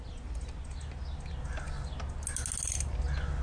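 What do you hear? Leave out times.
Scattered clicks and metallic knocks of hand tools working on a motorcycle engine's open valve gear.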